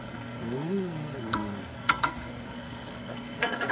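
Curry powder being tipped from a ceramic bowl onto raw chicken in a stainless steel pot, with two or three sharp, ringing clinks against the pot around the middle, over a steady low hum. Near the end comes a short clatter as a wooden spoon goes into the pot.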